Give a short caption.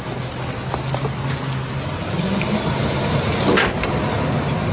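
Rear-loader garbage truck compacting a load.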